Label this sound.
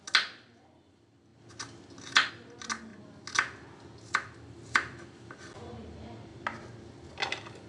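knife chopping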